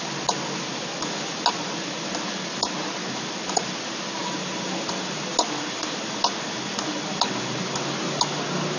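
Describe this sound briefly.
Computer mouse button clicking: sharp single clicks at an irregular pace, some in quick double-click pairs.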